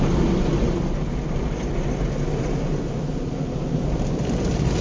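Automatic car wash spraying foam and water over the car, heard from inside the cabin as a steady rushing noise with a low rumble.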